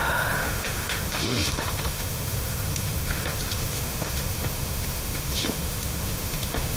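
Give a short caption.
Small screws and a hex key clicking and scraping as they are worked by hand into a metal fuel pump plate, over a low steady hum.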